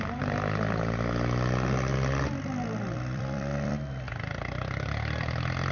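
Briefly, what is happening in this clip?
Two diesel tractor engines, a New Holland 3630 Super and a Swaraj 744 FE, running hard under full load as they pull against each other in a tug-of-war. Their pitch sweeps up and down several times as the engines labour and the revs shift.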